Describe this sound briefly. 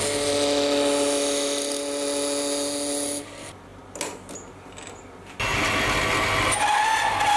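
Sieg C3 mini lathe running as it turns acrylic stock. A steady motor whine comes first.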